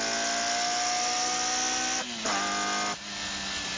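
Car engine pulling hard under acceleration, its pitch rising steadily, then breaking twice around two seconds in as it shifts gear, and running on at a steady lower pitch after that.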